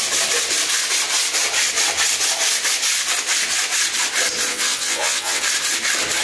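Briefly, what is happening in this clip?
Hand sanding of a plastered wall with a sanding pad: scratchy, rapid back-and-forth strokes. A few short strokes come first.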